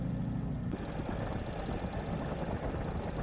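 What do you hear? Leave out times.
1951 Indian Chief's flathead V-twin engine running as the motorcycle is ridden along, heard from the rider's seat.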